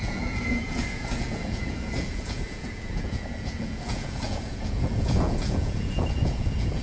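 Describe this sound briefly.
An Indian Railways express's LHB passenger coaches rolling past: a steady rumble, with wheels clicking over rail joints.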